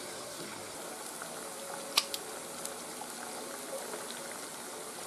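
Sugar syrup at a rolling boil in a metal pot, a steady bubbling hiss. A sharp click about two seconds in.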